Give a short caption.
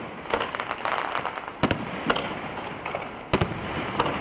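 Fireworks going off.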